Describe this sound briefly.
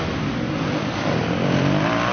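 Enduro motorcycle engines revving hard as riders accelerate along the course and pass one after another, the pitch rising and falling with the throttle and gear changes.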